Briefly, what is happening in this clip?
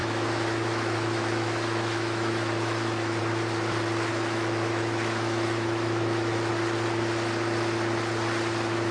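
A small boat's outboard motor running at a steady cruising speed: a constant engine hum over a rush of wind and water noise.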